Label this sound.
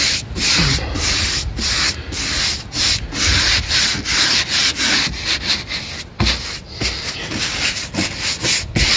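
paintbrush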